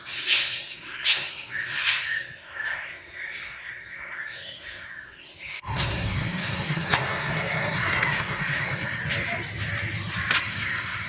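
Crows cawing, a string of short calls. About five and a half seconds in, a steady low rushing noise comes in and stays.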